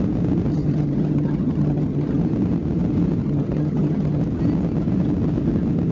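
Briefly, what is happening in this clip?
Boeing 737-800 jet engines running steadily at low taxi power, heard inside the cabin as a loud, even low hum with a few steady low tones.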